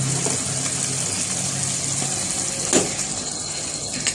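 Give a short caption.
Chicken curry gravy simmering in a pot on low heat, a steady sizzling hiss.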